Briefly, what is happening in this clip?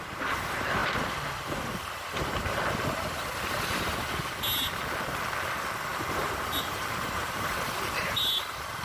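Running engine and road noise of a small vehicle heard from aboard as it rides along, rising and falling in places.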